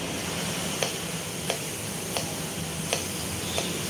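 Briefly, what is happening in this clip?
Kitchen knife cutting a ridged gourd on a wooden chopping board.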